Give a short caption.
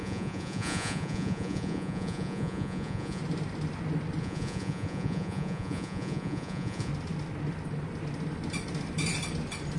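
PAZ-320402-05 city bus heard from inside while under way: its diesel engine runs steadily with a low hum. Sharp rattles and knocks from the body come a few times.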